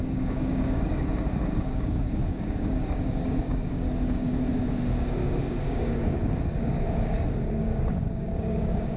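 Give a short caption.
Snowmobile engine running at trail speed, its pitch rising and falling with the throttle, over a steady low rumble of wind on the microphone.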